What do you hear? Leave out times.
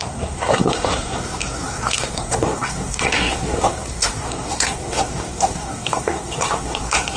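Crispy fried chicken being bitten and chewed.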